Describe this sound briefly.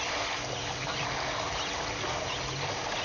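Elephants drinking and wading in shallow water: irregular small splashes and sloshing as trunks and feet stir the water.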